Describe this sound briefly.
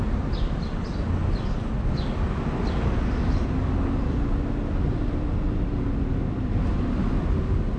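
A car driving slowly along a city street: a steady low rumble of road and wind noise with a faint engine hum that rises and falls in pitch.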